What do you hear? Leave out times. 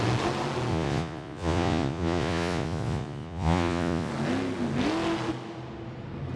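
Monster truck engine revving hard again and again, its pitch sweeping up and down in quick rises and falls.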